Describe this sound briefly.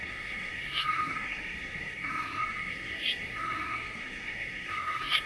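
Tropical nature ambience.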